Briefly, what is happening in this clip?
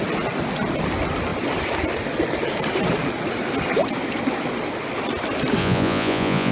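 Steady wash of sea water lapping against a breakwater.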